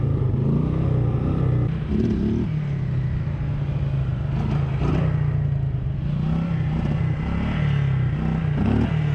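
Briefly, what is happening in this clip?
Small street motorcycle engines running and revving, their pitch rising and falling as the throttle is worked.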